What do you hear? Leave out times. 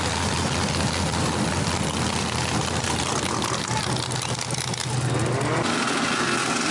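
Lowered pickup truck's engine running loudly and revving as the truck drives across the lot.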